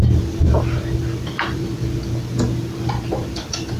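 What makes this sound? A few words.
room tone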